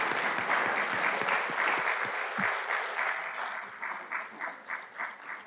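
Audience applauding, dense at first, then thinning to scattered single claps that die away near the end.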